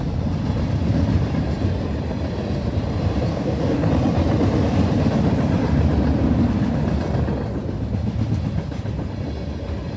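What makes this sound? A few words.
freight train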